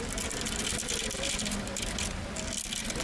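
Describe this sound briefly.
Scattered small clicks, taps and rattles of parts handled and fitted by hand: a motorcycle's handlebar switch housing and lever being put back onto the handlebar.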